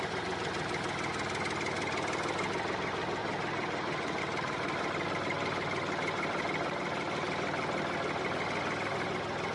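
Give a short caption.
Motor of a homemade mini tractor running steadily as the tractor drives along, with a rattling, knocking mechanical tone.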